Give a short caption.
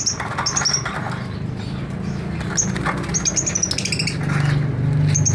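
A flock of caged lovebirds chattering.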